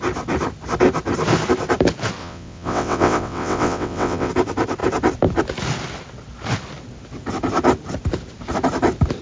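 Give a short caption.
Steel medium italic nib of a Conid Bulkfiller Regular fountain pen scratching faintly across paper as it writes, in clusters of short strokes with brief pauses between words. The nib is a sharp italic grind that gives noticeable feedback.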